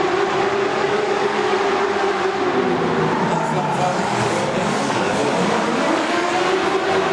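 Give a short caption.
Several racing sidecar outfits' engines running hard around a dirt oval, their pitch repeatedly rising and falling as they accelerate out of the turns and back off into them, with several engines overlapping throughout.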